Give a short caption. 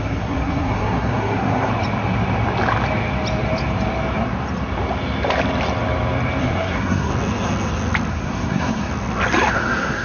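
A hooked fish splashing at the surface of a pond as it is played on a rod: several short, separate splashes over a steady low background.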